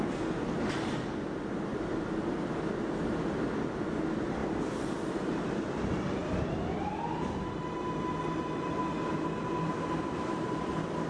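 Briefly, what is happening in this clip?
R142A New York City subway train on the 6 line pulling out of the station: a steady rumble of wheels on rail.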